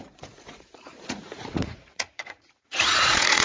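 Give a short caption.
Milwaukee cordless impact wrench with a 21 mm socket running a brake caliper bolt in.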